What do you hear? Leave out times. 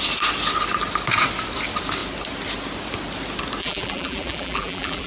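Mostly quiet, with a few light taps and scrapes as a spatula brushes honey onto a cardboard toilet roll tube.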